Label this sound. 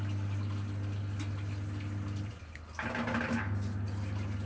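washing machine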